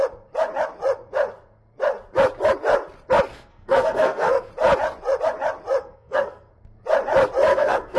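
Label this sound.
dog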